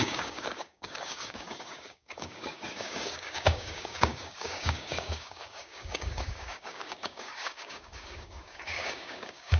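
Wrapping material crinkling and rustling as a wheel center cap is unwrapped by hand, with many irregular sharp crackles and a few soft low bumps of handling.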